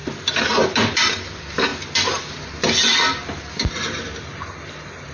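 A metal spoon stirring and scraping sautéed mutton masala around a metal pressure cooker in about six quick strokes, then a single knock near three and a half seconds in, after which only a faint sizzle of frying remains.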